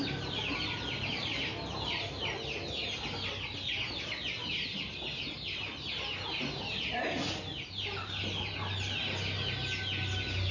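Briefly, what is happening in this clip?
Chickens clucking.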